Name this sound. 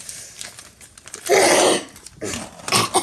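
crumpling paper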